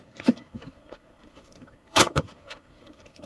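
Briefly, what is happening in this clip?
Pneumatic stapler firing staples through fabric into a wooden chair frame.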